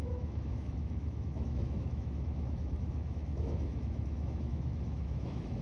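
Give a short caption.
Interior running noise of a JR 113 series electric train pulling away from a station stop and picking up speed: a steady low rumble from the wheels on the rails and the traction motors.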